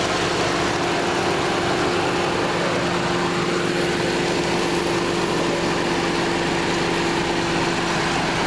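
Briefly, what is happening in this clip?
Mercedes-Benz C-Class 1.8-litre four-cylinder petrol engine idling steadily, heard close up with the bonnet open.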